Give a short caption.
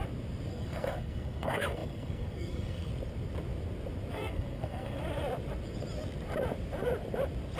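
Axial Wraith RC rock crawler driven in short throttle bursts, its electric drivetrain whirring and its tyres scrabbling and scraping on rock.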